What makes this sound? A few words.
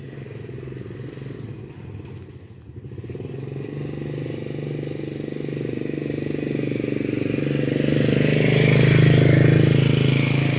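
motor vehicle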